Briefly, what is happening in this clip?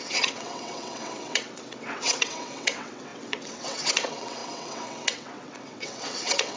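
Rotary telephone dial being dialed: the dial is wound round and let go several times, whirring and clicking as it spins back.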